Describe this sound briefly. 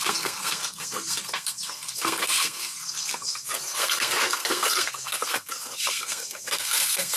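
Hand tools and metal scooter parts clinking, knocking and scraping during disassembly, in an irregular run of sharp clicks and scrapes.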